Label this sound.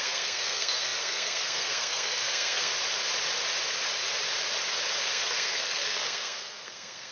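stream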